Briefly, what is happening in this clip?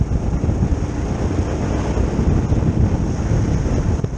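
Go-kart engine running at speed under the driver, with its pitch shifting as the kart works through the corners. Heavy wind rumble on the microphone runs under it.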